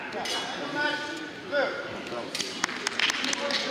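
Steel rapier and dagger blades clinking in a fencing exchange: a quick run of sharp metallic clinks starting about two and a half seconds in, after a short stretch of voices.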